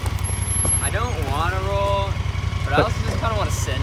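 2018 Honda Pioneer 1000 side-by-side's parallel-twin engine running at low revs as it creeps down a steep trail: a steady, even low pulse.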